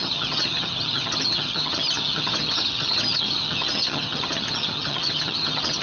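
Dense, continuous chorus of hundreds of day-old broiler chicks peeping, many high overlapping cheeps.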